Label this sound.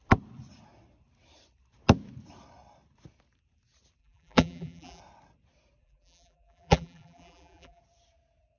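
splitting maul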